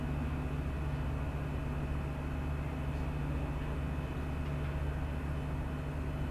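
Steady low mechanical hum with a faint thin high whine above it, unchanging throughout.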